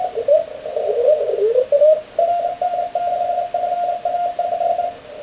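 Elecraft K3 transceiver receiving CW through a narrow filter as the VFO is tuned: Morse tones slide in pitch at first, then settle into a station's Morse code keying at one steady pitch for a few seconds. Near the end only band noise fills the narrow passband.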